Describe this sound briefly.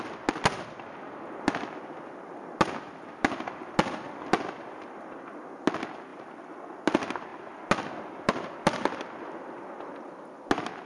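Aerial firework shells bursting in rapid succession.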